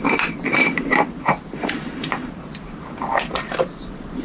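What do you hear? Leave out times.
Metal clicks and clinks as a Rohloff Speedhub gearbox is pushed and turned by hand into its hub shell.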